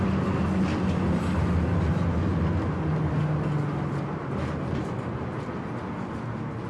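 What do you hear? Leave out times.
Tram running along city tracks, heard from inside the car: a steady low rumble of wheels on rails with a faint motor hum.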